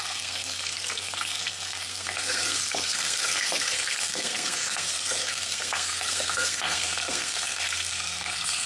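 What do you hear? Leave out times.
Cumin seeds and bay leaves sizzling in hot mustard oil in a clay pot.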